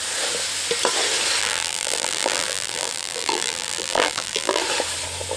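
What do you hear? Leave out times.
Vegetables being stir-fried in curry paste in an aluminium pot: a steady sizzle.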